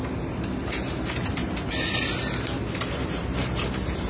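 Adjustable wrench clicking and creaking against a black plastic pipe as it is worked, with a short scrape about two seconds in, over a steady low rumble.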